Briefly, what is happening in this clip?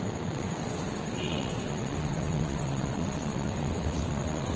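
Crickets trilling steadily at a high pitch over a steady hiss of outdoor ambient noise.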